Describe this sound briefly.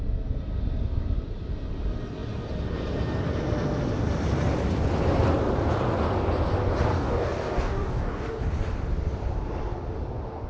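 Lufthansa Boeing 747-8's four GEnx turbofan engines passing low on final approach.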